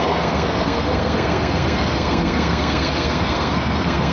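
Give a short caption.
Distant Fourth of July fireworks going off, about eight short bangs at uneven intervals, over a steady rumbling background.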